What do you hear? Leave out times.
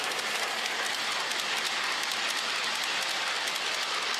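G scale model freight train rolling past close by: wheels clicking over the rail joints.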